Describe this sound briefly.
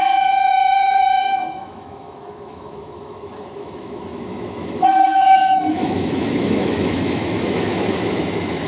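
Electric multiple unit (EMU) local train sounding its horn in one long blast.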